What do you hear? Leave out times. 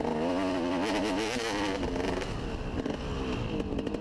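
2003 KTM SX 250 single-cylinder two-stroke motocross engine, heard from a helmet-mounted camera, revving up and dropping back again and again as the rider opens and closes the throttle and shifts gear around the dirt track, with a constant low rumble underneath.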